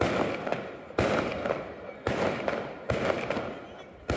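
Daytime fireworks barrage: loud aerial bangs about once a second, five in all, each followed by a crackling rumble that dies away before the next.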